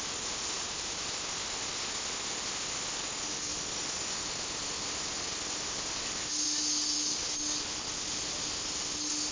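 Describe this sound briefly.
CNC router spindle running with a conical bit cutting a rotating softwood blank on the rotary axis: a loud, steady mix of motor noise and chipping wood.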